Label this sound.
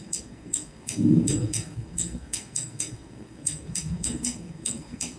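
computer mouse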